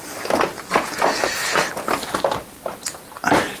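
Cloth rag wiping a chrome motorcycle fender after foil-and-water rust polishing: a series of faint, irregular rubbing strokes.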